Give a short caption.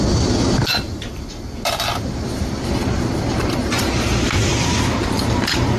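About half a dozen sharp metallic clicks and clinks of a T-handle hex wrench on steel bolts and small metal engine parts, as the carburetor mounting piece is unbolted from a Honda GX35 four-stroke engine.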